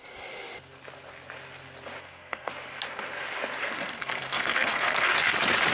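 Electric mountain bike with a Bosch mid-drive motor moving on a dirt trail. A steady hum sets in about half a second in and stops a little past the middle, with a few clicks from the drivetrain. Tyre and wind noise then builds toward the end.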